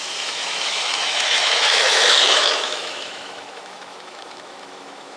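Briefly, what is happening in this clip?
Garden-railway model Alco diesel locomotive running along the track.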